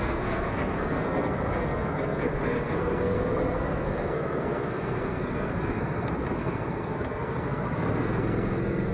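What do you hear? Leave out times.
Racing kart engine running hard on track, heard onboard with heavy wind rush on the microphone; the engine note rises and falls as the kart accelerates and lifts for corners.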